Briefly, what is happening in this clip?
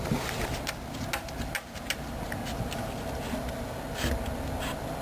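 A few dull thumps of a cat's tail whacking against a wall, among irregular sharp taps and clicks, over a steady background noise.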